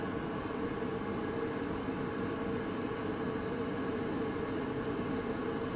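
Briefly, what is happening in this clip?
Baxi Eco Four 24F gas boiler running with a steady hum from its fan and circulation pump during a repeat ignition attempt.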